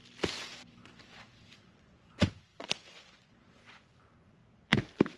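Cut log rounds thrown onto a pile of other rounds, landing with hard wooden knocks. The knocks come in twos and threes, about every two and a half seconds.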